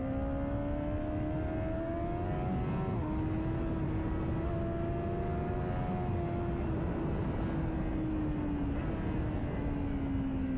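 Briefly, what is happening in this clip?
Honda Fireblade's inline-four engine at track speed, heard from onboard: its pitch climbs and falls slowly as the bike accelerates and slows through corners.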